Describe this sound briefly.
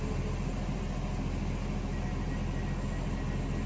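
A diesel multiple unit's engine running at a steady idle: an even low hum that holds its level throughout.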